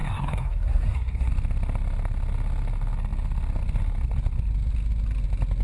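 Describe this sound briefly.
Onboard ATV engine running steadily under load over a rough, muddy trail, with frequent knocks and rattles from the bumps.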